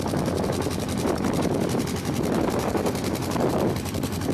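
Wind rumbling hard on the microphone aboard a motor boat crossing choppy river water, with the boat's engine running steadily underneath.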